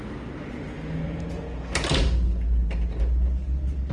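A hinged French patio door being worked by hand: a single sharp knock about halfway through, followed by a low steady rumble and a faint click near the end.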